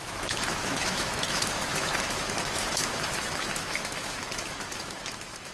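Steady rain falling on leaves, with loud individual drops splashing now and then, slowly fading toward the end.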